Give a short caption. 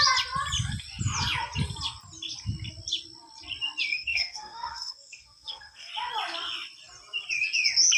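White-throated fantail and other small songbirds chirping and singing in repeated bursts of quick, high notes, with a faint steady high whine underneath.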